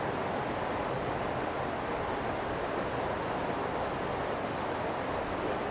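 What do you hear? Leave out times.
Hot-air rework station blowing a steady rush of air onto a phone's logic board, heating a small IC to desolder it.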